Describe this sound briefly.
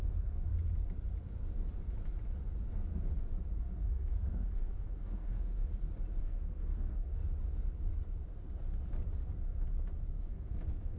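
Inside a long-distance coach driving on a rain-soaked highway: a steady deep rumble of the engine and tyres, with the hiss of rain and road spray over it.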